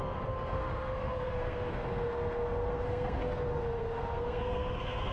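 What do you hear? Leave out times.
A go-kart running at race pace, heard onboard: a steady whine that wavers slightly in pitch over low rumbling.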